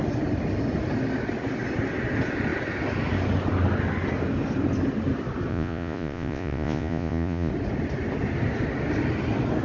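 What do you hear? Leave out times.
High-speed electric train rolling slowly across the station approach tracks.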